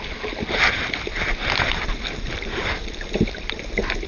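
Muffled underwater sound through a GoPro housing as a freediver ascends exhaling: bubbling and water rushing in bursts, with a couple of sharp clicks near the end.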